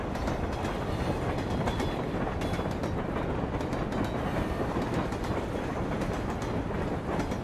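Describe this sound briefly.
A train crossing a railway bridge.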